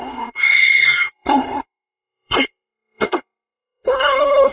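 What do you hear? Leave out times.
A cat meowing several times in separate calls with silent gaps.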